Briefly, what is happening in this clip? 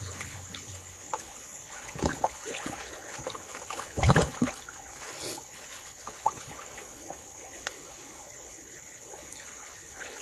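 Sea water sloshing and lapping.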